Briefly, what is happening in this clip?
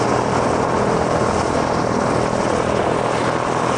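MBB/Kawasaki BK 117 twin-turboshaft helicopter running on the ground with its main rotor turning: a steady, even turbine whine over the rotor and engine noise.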